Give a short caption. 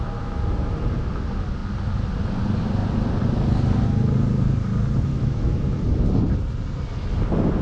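Wind buffeting the microphone over the rumble of an electric unicycle's tyre rolling on concrete and brick paving, with a faint whine that rises and falls in pitch.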